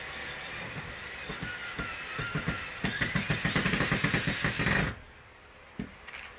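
Cordless drill driving a drywall screw through a steel hinge into the wooden bed platform. The motor whine rises and turns into rapid clicking as the screw seats, then cuts off suddenly about five seconds in. A few light clicks of hardware being handled follow.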